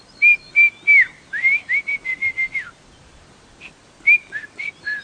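A man whistling a tune by mouth: a quick run of about ten clear notes, a pause, then a few more notes near the end.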